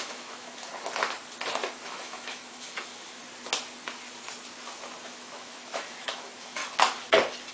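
A cat's claws hooking into and scratching on denim jeans as it clings to and climbs a person's leg: irregular clicks and short scratches. Near the end there is a louder cluster of scrapes and a thump as the cat lets go and drops to the wooden floor.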